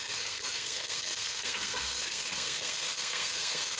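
Raw minced beef sizzling as it goes into a hot, oiled pot over high heat. The sizzle grows louder about a second in, with a few short clicks as the meat lands.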